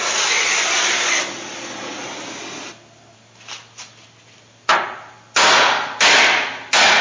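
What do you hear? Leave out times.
Plasma cutter hissing steadily as it cuts a C-notch through a 1991 Chevy C1500's rusty steel frame rail.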